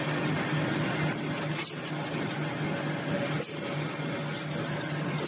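Chain link fence making machine running: a steady mechanical drone with a fast pulsing hum, and a hissing rush that swells about every two seconds.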